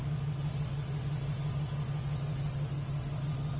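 Off-road vehicle's engine idling steadily, a low, even drone with no revving.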